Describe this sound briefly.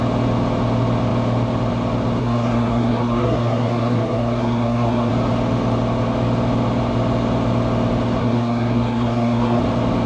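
Cirrus SR20's six-cylinder Continental engine and propeller droning steadily, heard from inside the cockpit.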